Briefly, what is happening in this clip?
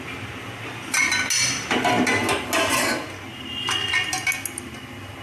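Steel spoon clinking and scraping against stainless steel pans and a steel bowl as boiled eggs are lifted out and moved into cold water. Scattered clinks and knocks, a few with a short metallic ring.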